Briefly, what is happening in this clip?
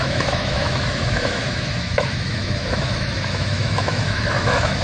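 Skateboard on a concrete skatepark: a steady low rumble.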